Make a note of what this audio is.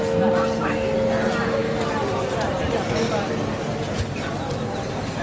Soundscapes > Urban
Corfu - Corfu Town, Church Tolling Bells, People, Birds, Calm
Field-recording made in Corfu on an iPhone SE in the summer of 2025.
tolling, tollingbells, church, corfutown, corfu, bells